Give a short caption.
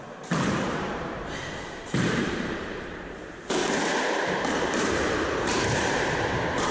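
Squash ball struck with racquets and smacking off the court walls: a few spaced sharp hits.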